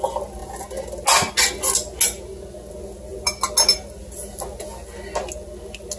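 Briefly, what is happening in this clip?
A few sharp metallic clinks and knocks of cookware and kitchen utensils.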